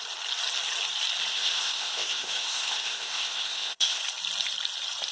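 Masala-coated chicken drumsticks deep-frying in hot oil in a kadai, a steady sizzle that cuts out for an instant about three and a half seconds in.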